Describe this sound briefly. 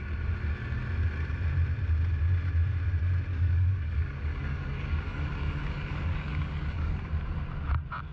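Snowmobile engine running steadily while riding, with wind on the microphone.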